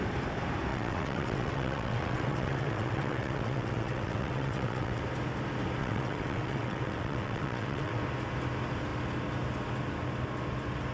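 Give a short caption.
Deutz-Fahr Top Liner combine harvester running while harvesting oilseed rape: a steady low engine hum under the dense rushing noise of the cutting and threshing machinery.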